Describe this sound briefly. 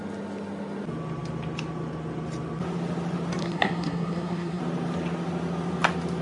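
Kitchen prep noises: scattered knocks and taps of a knife and a raw flatfish being handled on a plastic cutting board.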